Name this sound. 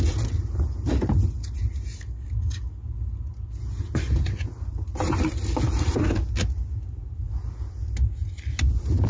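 paper sheet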